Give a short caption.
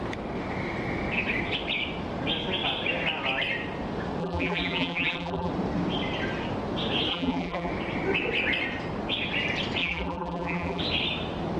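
Caged red-whiskered bulbul singing.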